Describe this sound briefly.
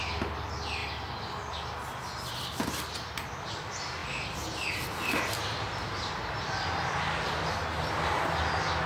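A kitchen knife cutting through a tomato and knocking on a plastic cutting board a few times, while a bird calls over and over in short, high, downward-sliding notes. A low steady hum runs underneath.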